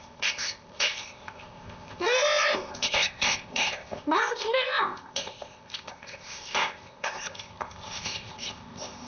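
Metal forks scraping and clinking against plates as people eat noodles, in many short irregular clicks. A voice sounds briefly twice, about two and four seconds in.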